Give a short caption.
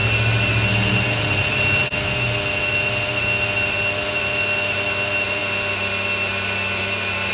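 Cordless drill running flat out at high speed, turning a new engine's oil pump through a priming tool to build oil pressure. It makes a steady high whine that sags slightly in pitch.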